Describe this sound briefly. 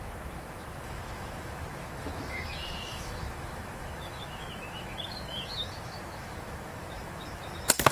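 A slingshot shot at a hanging plastic lighter.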